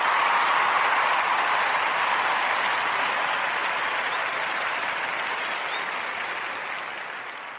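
Applause from a crowd of people clapping, holding steady and then fading out gradually over the last few seconds.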